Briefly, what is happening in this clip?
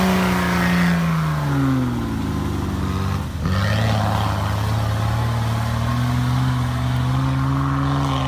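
Off-road vehicle engine pulling under load.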